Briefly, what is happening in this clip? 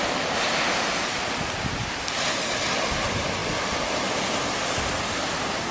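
Ocean surf breaking and washing up a sandy beach.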